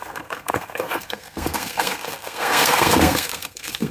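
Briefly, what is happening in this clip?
Cardboard box being opened by hand and a tripod and its parts in plastic bags pulled out: a stretch of rustling, crinkling plastic and scraping cardboard with small knocks.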